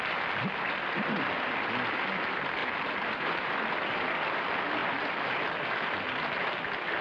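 Studio audience applauding steadily, with a voice briefly heard under it a half to one and a half seconds in.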